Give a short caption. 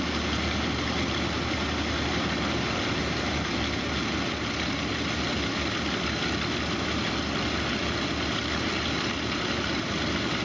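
Martin Mars flying boat's four radial piston engines running steadily at low power as it taxis on the water.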